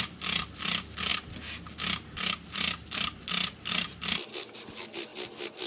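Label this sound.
spray bottle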